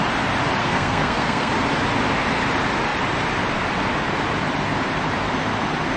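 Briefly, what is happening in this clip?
Steady road traffic.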